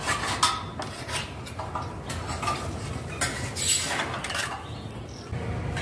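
Irregular clatter of sharp knocks and clinks from hard objects being handled, some ringing briefly. A low steady hum comes in about five and a half seconds in.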